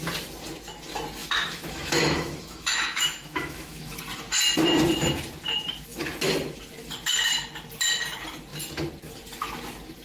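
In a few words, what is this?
dishes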